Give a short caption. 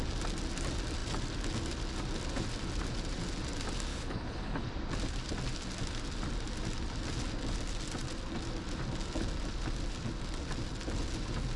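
Heavy rain drumming steadily on a moving car, heard from inside the cabin, over the low rumble of tyres on a wet freeway.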